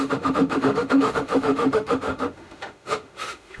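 A small fine-toothed guitar maker's fret saw cuts through masking tape and the hard lacquer and thin wood of a guitar's side in rapid short strokes. The strokes stop about two and a half seconds in, and a few single strokes follow.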